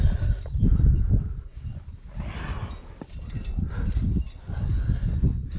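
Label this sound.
climbing gear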